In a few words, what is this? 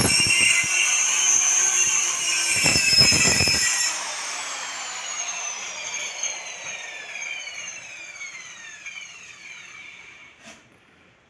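power tool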